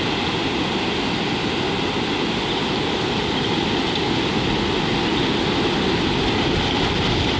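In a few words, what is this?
wind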